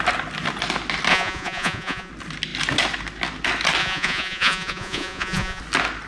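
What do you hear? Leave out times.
Scissors snipping through a stiff plastic clamshell package, with irregular crackling and clicking as the plastic is cut and pried apart.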